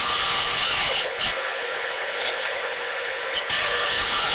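Table saw blade crosscutting the end off an end-grain hardwood cutting board on a crosscut sled: a loud cutting whine for about the first second, quieter while the blade spins between cuts, then loud cutting again from near the end.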